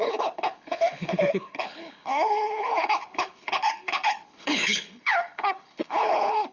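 Baby laughing in a run of short giggles and squeals, one of them a sharp squeal that falls in pitch a little past halfway.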